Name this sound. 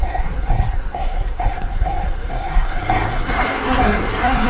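level crossing bell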